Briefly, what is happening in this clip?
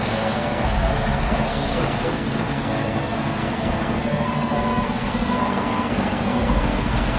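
Diesel engines of heavy dump trucks running close by, a steady low rumble.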